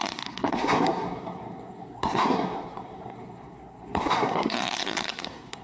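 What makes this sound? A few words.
firework cake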